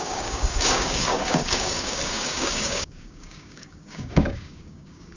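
Water spraying from a hose onto a wooden cleaning table, a steady hiss that stops abruptly about three seconds in. Then a single sharp thump as a crappie is set down on the wet wooden board.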